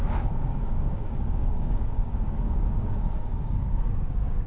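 Steady road and engine rumble of a car driving along, heard from inside the cabin. It cuts out abruptly for a moment near the end.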